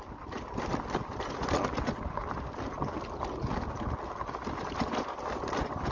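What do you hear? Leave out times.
Fat-tyre electric bike rolling over a loose gravel and dirt track: its 4-inch tyres crunch over stones, with frequent small knocks and rattles.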